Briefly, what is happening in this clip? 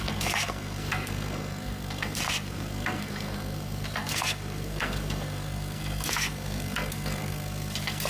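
Film overwrapping machine for cosmetic boxes running.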